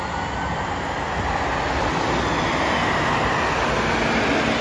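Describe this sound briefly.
Fire truck sirens wailing, rising and falling in pitch over and over above the noise of passing traffic.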